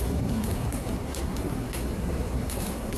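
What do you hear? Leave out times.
Large structure fire crackling, with many irregular sharp pops and cracks over a steady low rumble of the flames.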